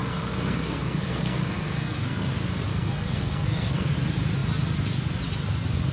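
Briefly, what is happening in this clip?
Steady outdoor background noise: a low rumble with a hiss above it, unbroken throughout.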